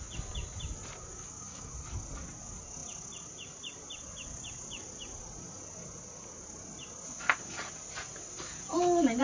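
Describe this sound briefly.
Steady, high-pitched drone of insects in dry grassland.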